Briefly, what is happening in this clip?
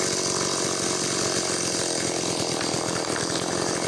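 Chainsaw cutting into a large tree trunk during felling, its engine note repeatedly sagging and recovering as the chain bogs down in the wood.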